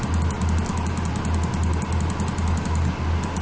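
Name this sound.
computer clicking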